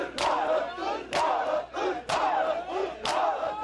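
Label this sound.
chest beating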